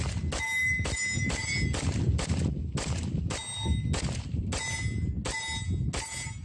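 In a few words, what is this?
pistol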